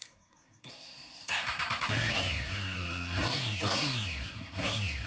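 Motorcycle engine catching about one and a half seconds in, then revved four times over a steady idle, each rev a quick rise and fall in pitch.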